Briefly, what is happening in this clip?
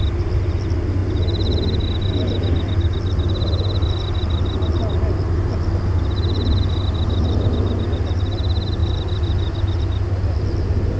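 Steady low rumble of a Boeing 747-400's four jet engines climbing and turning overhead at a distance.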